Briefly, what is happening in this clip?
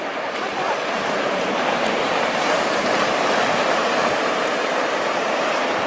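Sea waves breaking and washing up a sandy beach in a steady rush of surf.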